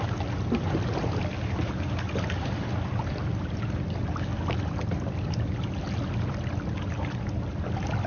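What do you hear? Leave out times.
Sea water washing and trickling among concrete breakwater tetrapods, with wind rumbling low on the microphone.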